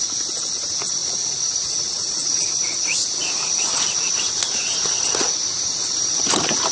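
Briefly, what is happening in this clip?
Steady high chorus of night insects, with short sharp clicks scattered throughout.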